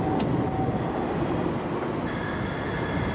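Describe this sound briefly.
Munich Siemens Avenio tram rolling through a track curve on grooved rails, with thin held squealing tones from the wheels over the running noise.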